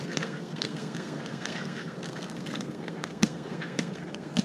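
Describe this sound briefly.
Clear plastic repair patch and greenhouse poly film crinkling and crackling as the patch is handled and pressed over a hole in the film.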